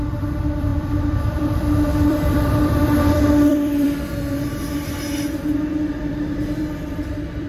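Pacific National 93 class diesel-electric locomotives passing at speed, their engines giving a steady droning tone over the rumble of the train. The sound is loudest about halfway in, with a high-pitched hiss of wheels on the rails, then slowly fades as the train runs on.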